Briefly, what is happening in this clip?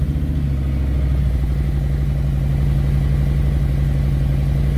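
Harley-Davidson Road Glide's Milwaukee-Eight V-twin engine.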